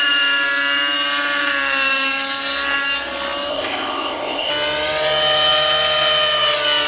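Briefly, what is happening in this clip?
Radio-controlled model helicopter in flight, its nitro engine and rotors giving a steady high whine.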